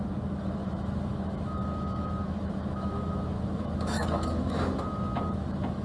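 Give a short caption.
Kobelco SK210-9 excavator's diesel engine running steadily while a warning alarm sounds a string of short, evenly pitched beeps.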